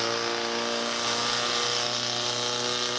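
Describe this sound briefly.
A portable fire pump's engine running at high revs, driving water through the hose lines in a firefighting-sport attack.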